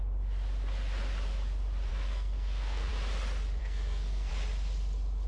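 Sport-fishing boat's engine running with a steady low drone, under wind and sea noise, with a rushing hiss that swells several times.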